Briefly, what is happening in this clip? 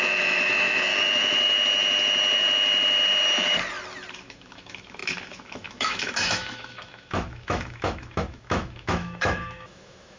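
Electric hand mixer whipping cream.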